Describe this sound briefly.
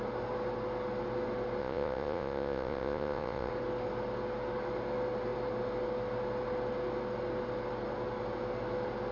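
Steady mechanical hum with a constant mid-pitched tone, even in level throughout.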